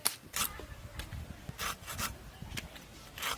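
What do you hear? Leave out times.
Stingray flesh being sliced into small pieces on a boti, a curved blade fixed upright on a wooden base: a run of short scraping cuts at uneven intervals.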